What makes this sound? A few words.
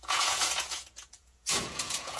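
steel balls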